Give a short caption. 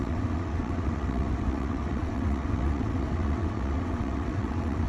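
Ford Maverick's cabin heater blower running on full, air rushing steadily out of the main front dash vents.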